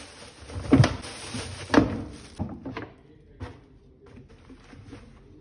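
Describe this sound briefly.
Kitchen things being lifted out of a drawer: a plastic basin and cutting boards knocking and scraping against the drawer, with rustling.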